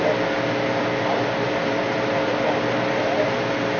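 A 1925 Oriole Model 7B battery radio heard through its speaker while being tuned between AM stations: a steady hiss of static with a low hum and faint wavering tones now and then.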